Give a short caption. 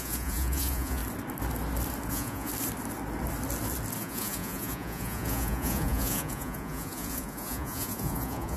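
Raffia yarn crinkling and scratching against a crochet hook and fingers as treble stitches are worked: a run of small, irregular rustly ticks.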